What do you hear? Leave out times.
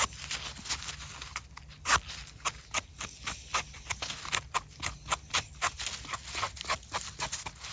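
Small knife scraping and trimming the dirty stem of a freshly picked bolete mushroom: a quick, irregular run of short scratchy clicks.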